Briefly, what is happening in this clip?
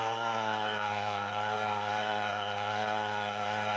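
Stihl 070 two-stroke chainsaw running at full throttle while bucking a large sengon log, its engine note wavering slightly as the chain bites.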